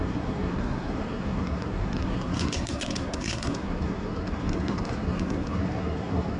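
Plastic packaging crinkling as it is handled, a short burst of crackles about two seconds in, over a steady low hum.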